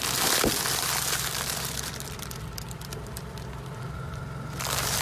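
A car tyre rolling over sealed plastic bags of puffed corn snacks, crunching the puffs and crinkling the plastic, with one sharp crack about half a second in. Scattered crackles follow, and a second loud stretch of crunching starts near the end as another tyre rolls onto more bags.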